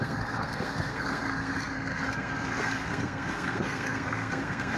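Suzuki outboard motor running steadily under way, a constant low drone over water rushing past the hull, with wind buffeting the microphone.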